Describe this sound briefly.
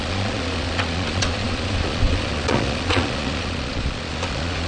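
Sharp metal clicks and knocks of small fasteners and steel body panels being handled while a Steyr 1500A's grille and nose panels are fitted.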